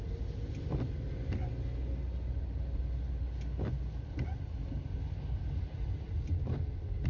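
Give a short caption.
Car engine and road rumble heard from inside the cabin while driving on wet streets. The engine's pitch rises and falls slowly with changes in speed, and sharp clicks are scattered throughout.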